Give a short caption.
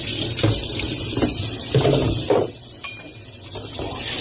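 Tap water running into a stainless steel sink and splashing over a vacuum cleaner's cyclone and filter assembly as it is washed and scrubbed with a bristle brush.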